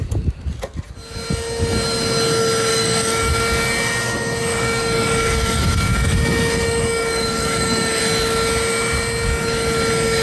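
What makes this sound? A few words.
carpet extractor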